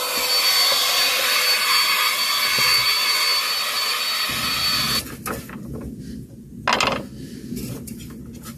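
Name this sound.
vacuum cleaner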